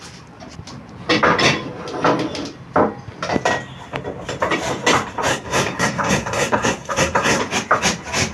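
Yeast being stirred into warm water: a quick, steady clicking, about four clicks a second, from about four seconds in. A few louder knocks come about one and a half seconds in.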